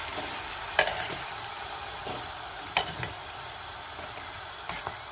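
Hot oil sizzling steadily in a frying pan with pieces of pişi dough frying in it, broken by three sharp clicks about two seconds apart.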